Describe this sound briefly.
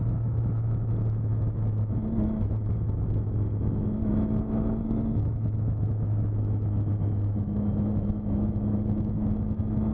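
Motorcycle engine running at a steady highway cruise, heard from the bike itself over wind noise.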